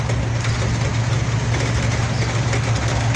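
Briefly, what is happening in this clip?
Steady rain falling, with a steady low hum underneath.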